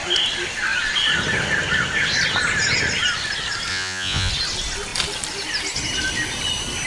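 Several wild birds chirping and calling over a steady background hiss, with a couple of soft low rushes of noise.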